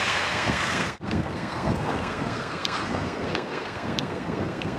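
Sea waves washing onto the shore with wind buffeting the microphone. The sound drops out briefly about a second in.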